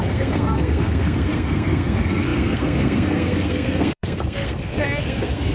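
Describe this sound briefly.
Passenger train carriage heard through an open window: a loud, steady rumble of the train running, with passengers' voices over it at times.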